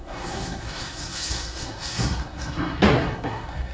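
A few dull thumps over a low rumble, the loudest about two seconds in and again about a second later.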